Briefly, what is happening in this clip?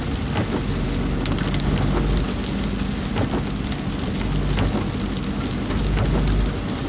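Heavy rain falling on a moving car's roof and windshield, heard from inside the cabin, with many sharp taps of single drops over a steady hiss. A low hum of the engine and tyres on the wet road runs underneath.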